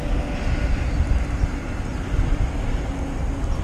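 Wind rumbling unevenly on the microphone.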